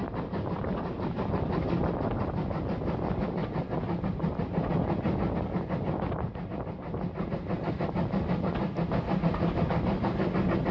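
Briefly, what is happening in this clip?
A train running past, its wheels clattering over the rail joints in a steady, continuous run, with two brief dips in loudness.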